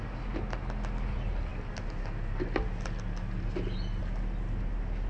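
Sulphur-crested cockatoo feeding on bird seed: irregular sharp clicks and taps as its beak cracks seeds and pecks at the plastic seed box and wooden board.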